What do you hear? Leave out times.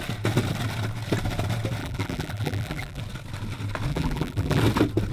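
An Onda longboard's 6-inch wheels rolling across the planks of a wooden footbridge: a steady low rumble broken by irregular knocks as the wheels cross the gaps between boards.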